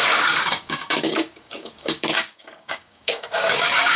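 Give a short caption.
Tech Deck fingerboard clacking and rattling on a hard tabletop as it is flicked through flat-ground tricks.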